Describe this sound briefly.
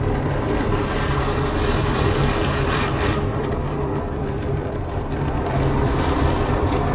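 Gas torch flame burning steadily as it heats metal in a small hand-held crucible for casting: a continuous rushing noise, deepest in the low end, that holds an even level throughout.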